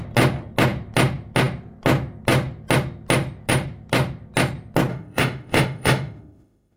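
Ball-peen hammer striking a brass bushing in a brass clock plate held on a steel anvil: about two and a half sharp blows a second, a short pause, then two more near the end. The bushing's edges are being peened down into the plate to fix it in place.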